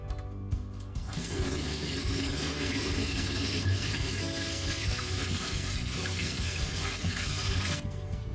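Water running from a mixer tap in a steady stream, starting about one and a half seconds in and cutting off abruptly near the end.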